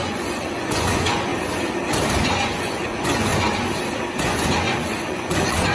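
Paper core making machine running, a dense steady mechanical clatter and rush with a louder swell about once a second as it cycles.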